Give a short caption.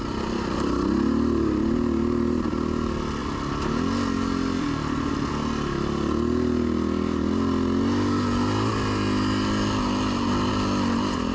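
HM Locusta enduro motorcycle engine running as the bike is ridden over a rough trail, its pitch rising and falling continually with the throttle.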